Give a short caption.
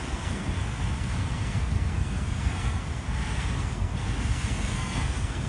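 The sightseeing cruise ship Santa Maria underway: a steady low rumble mixed with the rush of water and wind buffeting the microphone.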